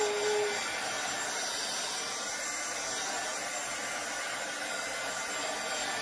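Hand-held hair dryer running steadily on one setting, blowing fluid acrylic paint across a canvas in a Dutch pour.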